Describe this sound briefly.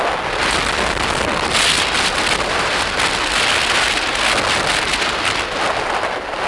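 Wind rushing over a phone's microphone on a moving motorbike.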